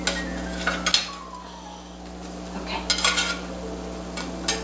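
Spatula scraping and clicking against a ridged grill pan as pancakes are lifted off, over a light sizzle of pancakes frying in oil. The sharpest clicks come about a second in and in a cluster around three seconds in.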